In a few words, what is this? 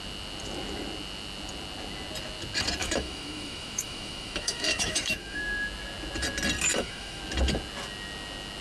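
metal parts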